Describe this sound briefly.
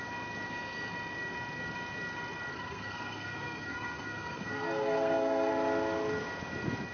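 South Shore Line electric commuter train sounding its horn for the grade crossing in a series of long chord blasts with one short one.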